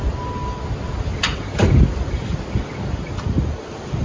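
Two sharp knocks on wood, the second and louder one with a dull thump, from a cordless saw and a wobbly stepladder being handled against a barn door frame. The saw is not running.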